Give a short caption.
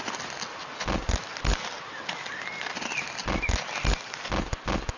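Outdoor ambience: a steady hiss broken by about eight sharp snaps and cracks, some in quick pairs, with a few faint bird chirps.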